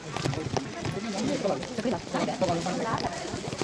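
Indistinct voices of several people talking in the background, with scattered light clicks and knocks.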